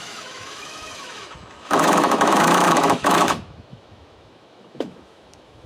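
Cordless drill/driver driving a screw into wood: the motor whines steadily for about two seconds, its pitch dipping briefly, then after a short pause comes a much louder rapid rattling run of about a second and a half, ending in one short final burst.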